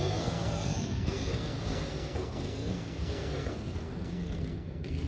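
A car engine being revved hard several times, its pitch climbing and falling with each blip of the throttle through a loud exhaust. It eases off near the end.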